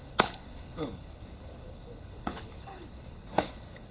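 A baseball smacking into the pocket of a new black leather Rawlings Gold Glove GG204 with one loud, sharp pop. Two more sharp, short clicks follow about two and three seconds later.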